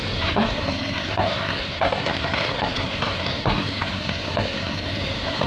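Steady hiss and low hum of an old 1950s film soundtrack, with scattered clicks and crackles about once a second.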